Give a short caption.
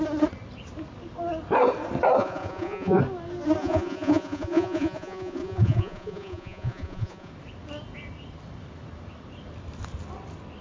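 A fly buzzing on and off, its pitch wavering as it moves about.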